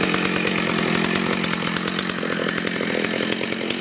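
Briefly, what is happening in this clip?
Husqvarna 61 two-stroke chainsaw engine idling steadily, its pitch drifting slowly a couple of times.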